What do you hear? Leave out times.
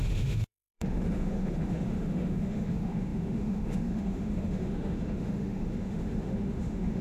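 Steady low road and engine rumble heard from inside a moving road vehicle.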